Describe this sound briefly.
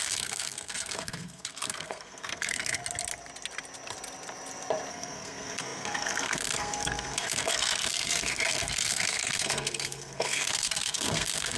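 Twin-shaft shredder's steel cutter discs crunching through a plastic RC car body and its wiring.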